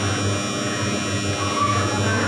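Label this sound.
hum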